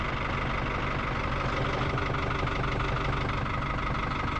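Diesel farm tractor engine running steadily at low revs while the tractor is backed up to hitch an implement.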